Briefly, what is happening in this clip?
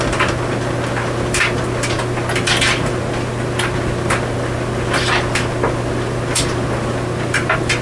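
Clothes dryer running with a steady low hum as the laundry tumbles.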